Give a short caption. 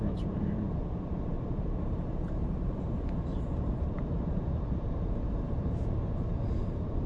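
Steady low rumble of a car's engine and tyres on the road, heard from inside the cabin while driving at town speed.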